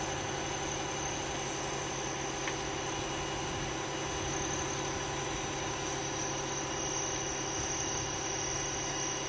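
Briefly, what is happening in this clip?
Heavy diesel engine running at a steady idle: a continuous low drone with constant tones above it, unchanging throughout.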